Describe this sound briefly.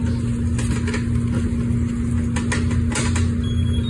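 Robot lawnmower on hoverboard hub motors driving across grass.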